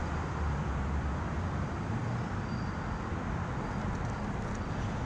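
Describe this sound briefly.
Steady rumble of road traffic on the overpass overhead, an even wash of noise with no single vehicle standing out.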